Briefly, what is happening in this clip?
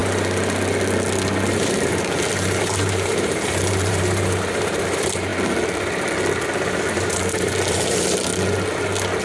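Chicken plucking machine running, its spinning rubber fingers beating the feathers off a freshly scalded chicken.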